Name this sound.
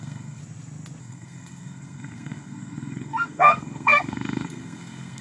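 beagle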